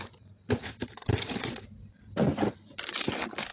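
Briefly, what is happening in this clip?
Plastic snack wrappers and packets crinkling as they are handled and set into clear plastic drawer bins, in irregular bursts of rustling with short pauses and a few light knocks.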